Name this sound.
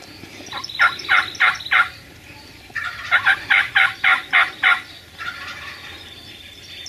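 turkey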